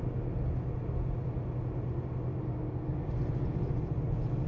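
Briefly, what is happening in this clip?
Setra S 415 NF city bus engine idling with a steady low drone, heard from inside the passenger cabin.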